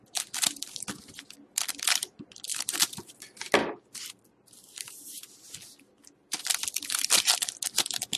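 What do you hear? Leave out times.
Foil trading-card pack wrappers crinkling and crackling in repeated bursts as the packs are cut open with scissors and the cards pulled out.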